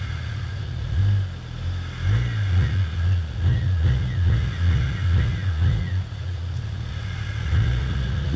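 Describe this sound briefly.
Rock buggy's engine idling.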